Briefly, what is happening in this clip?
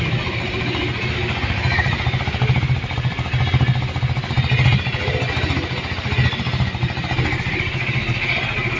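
2024 third-generation KTM 390 Duke's 399 cc single-cylinder engine idling steadily.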